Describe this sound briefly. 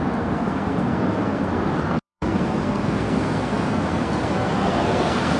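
Road traffic: cars driving by on a busy road.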